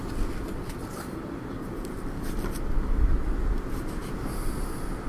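Fingers handling a cardboard trading card: soft scratchy rubbing and faint ticks over a low steady rumble, with a short brighter scrape near the end.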